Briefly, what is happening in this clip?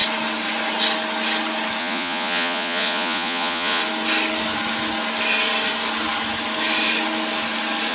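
Surface grinder running with flood coolant, its wheel grinding the face of a hydraulic gear pump housing: a steady machine hum under a hiss of grinding and coolant spray. The worn pump housing face is being resurfaced.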